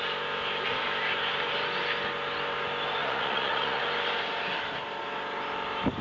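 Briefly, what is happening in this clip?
A pack of 1/10-scale 2WD electric RC buggies racing on a dirt track: several motors whining steadily together with tyre noise on the loose surface.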